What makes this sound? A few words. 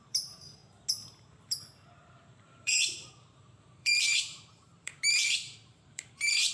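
lovebird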